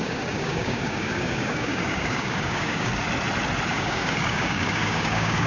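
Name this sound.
vehicle engine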